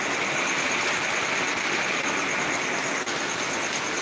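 Heavy rain pouring steadily, a dense even hiss of drops on leaves and wet pavement.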